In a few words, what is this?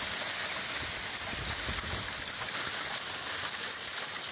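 rain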